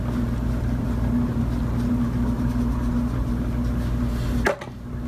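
A steady low hum with a constant tone, with one sharp click near the end.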